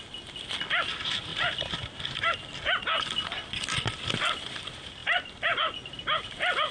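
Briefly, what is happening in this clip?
Hunting dachshunds barking in quick, repeated yelps, baying at a wounded wild boar.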